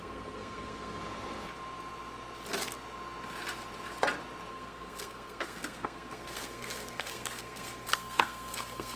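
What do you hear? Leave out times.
Steady kitchen hum with a faint steady tone and a few light knocks.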